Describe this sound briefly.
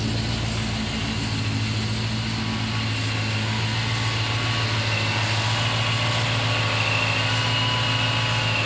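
Supercharged 5.8-litre V8 of a 2013 Shelby GT500, fitted with a Kenne Bell 2.8L liquid-cooled supercharger, longtube headers and a Magnaflow cat-back, idling steadily on its first start after the build. A steady high whine rides over the low, even idle.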